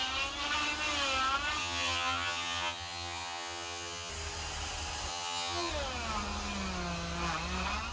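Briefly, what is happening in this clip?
Makita electric die grinder with a carving burr cutting into a wood log: a loud motor whine that repeatedly sags in pitch as the burr bites into the wood and climbs back as the load eases.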